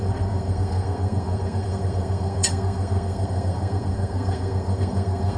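A steady low hum in a small room, with one short sharp click a little before the middle.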